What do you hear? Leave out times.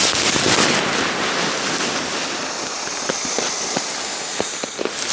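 Nylon pump sack of an Exped sleeping mat rustling and crinkling as it is repeatedly flapped open to catch air and squeezed down to push the air into the mat.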